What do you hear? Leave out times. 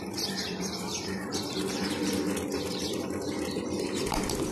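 Small-wheeled rail trolley pushed along the rail.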